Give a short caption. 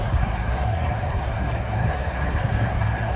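Inside a passenger coach of an express train running at speed: a steady rumble of wheels on rail, with a faint steady hum of two pitches.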